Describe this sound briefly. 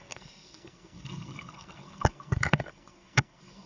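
Scuba diver's breathing heard underwater through the camera housing: long surges of exhaled bubbles from the regulator, with a few short hissing inhalations.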